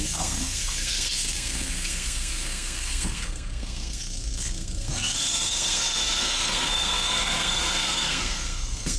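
Sensor-operated faucet and hand dryer of an M7 railcar lavatory sink unit: a steady rush of water and air, then about five seconds in a motor whine rises to a steady high pitch, holds for about three seconds and winds down.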